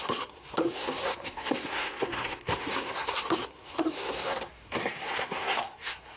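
Polystyrene foam packing rubbing and scraping with scattered knocks as a dress form's caster base is turned over in it and the foam block is pulled off the base.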